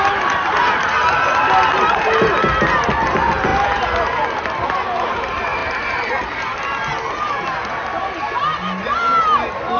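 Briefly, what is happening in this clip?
Spectators in the stands cheering and yelling for the relay runners.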